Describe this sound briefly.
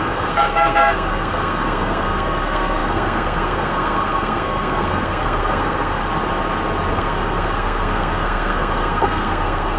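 Scammell S26 tractor unit's engine running steadily, heard from inside its cab as it moves along slowly.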